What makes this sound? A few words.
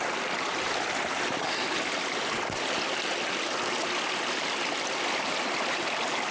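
stream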